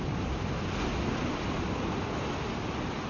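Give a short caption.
Ocean surf breaking and surging against the rocks at the mouth of a sea cave.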